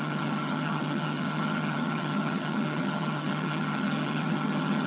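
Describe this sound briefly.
Freight train of container wagons rolling past, a steady noise of wheels on rail, heard through a computer's speakers.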